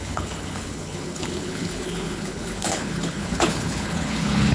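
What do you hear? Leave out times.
Chopped onions and green chillies sautéing in a stainless steel kadai: a faint sizzle while a steel slotted spoon stirs and scrapes the pan.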